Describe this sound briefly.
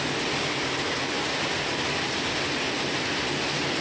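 Heavy rain pouring down steadily: a loud, even hiss that holds without a break.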